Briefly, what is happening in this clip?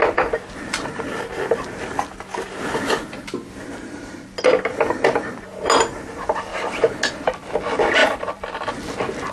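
Small metal tools and fittings clinking, tapping and scraping against the oil burner's metal parts during hand work, in many short, irregular clicks.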